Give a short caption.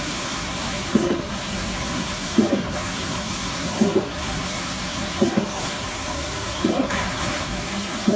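Etech 1.6 m large-format inkjet printer running a print job: a steady hum.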